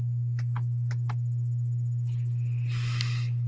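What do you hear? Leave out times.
A steady low hum throughout.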